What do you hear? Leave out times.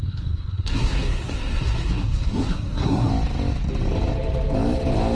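KTM 250 dirt bike engine running, first with a rapid even idle pulse.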